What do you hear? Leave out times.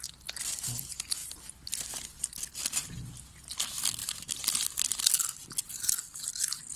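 Crisp potato chips crunching close to the microphone as they are bitten and chewed, in quick irregular crackles, with chips rustling against a foil packet as a hand picks through them.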